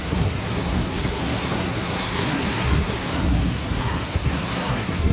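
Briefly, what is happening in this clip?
Ocean surf breaking and washing up a sandy, rocky beach in a steady rush that swells and eases, with wind buffeting the microphone as a low rumble underneath.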